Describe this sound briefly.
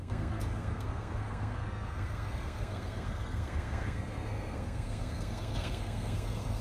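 Cars driving past at low speed on a street: engine and tyre noise over a steady low rumble.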